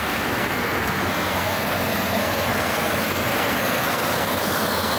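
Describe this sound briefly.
Floodwater rushing in a loud, steady torrent that starts abruptly.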